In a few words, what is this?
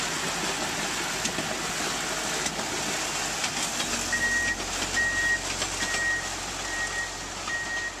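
track machine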